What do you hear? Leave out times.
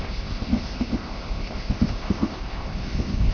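Freight train of container wagons rolling past.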